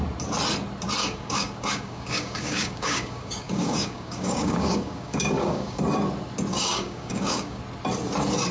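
Fork scraping and stirring eggs in a metal frying pan, in many short, irregular strokes.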